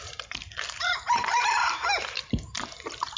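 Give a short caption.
Hands squelching and pressing through thick wet pond mud, with many short wet clicks, squishes and drips.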